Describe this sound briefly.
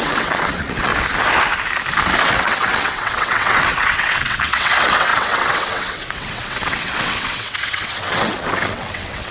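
Skis hissing and scraping over packed snow in a run of turns, the sound swelling and fading with each turn, with wind buffeting the microphone, strongest in the first part.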